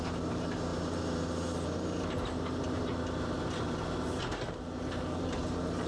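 Excavator's diesel engine and hydraulics running steadily under load, heard from inside the operator's cab, with a few knocks as the bucket digs, the loudest about four seconds in.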